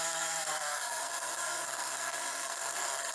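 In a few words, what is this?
nitro engine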